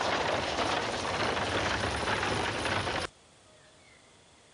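Horse-drawn stagecoach racing at a gallop: pounding hooves and the rattle of the coach, loud and dense. It cuts off abruptly about three seconds in, leaving a quiet outdoor background with a few faint bird calls.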